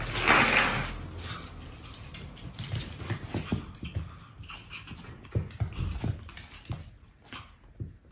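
Pomeranians playing on a wooden floor: a short loud burst of dog noise about half a second in, then scattered light taps and scuffles of paws and small play noises.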